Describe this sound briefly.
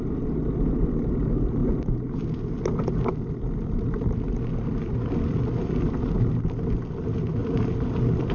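Steady low rumble of wind and motion noise on a camera moving along a path.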